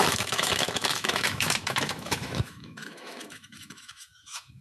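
Foil wrapper of a baseball card pack being torn open and crinkled for about three seconds, then only a few faint ticks.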